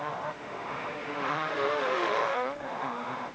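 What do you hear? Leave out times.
Two-stroke 250cc motocross bike engines revving hard under load, their pitch wavering up and down as the bikes climb a steep hill and spin their rear wheels in mud.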